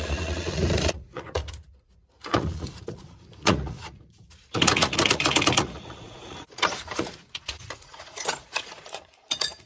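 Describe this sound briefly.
Cordless impact wrench with an 11/16 socket hammering on a seat-belt anchor bolt at its lowest speed setting, loosening it in several short bursts.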